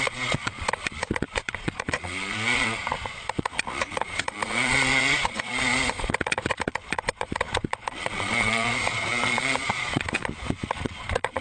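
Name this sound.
motorcycle engine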